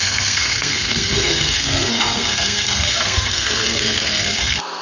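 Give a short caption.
Asparagus spears sizzling in a hot grill pan as they are turned with tongs.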